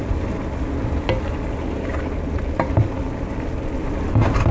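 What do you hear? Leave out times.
Shrimp in a wine sauce simmering and reducing in a nonstick skillet, a low steady sizzle, while a wooden spatula stirs them and knocks lightly against the pan several times.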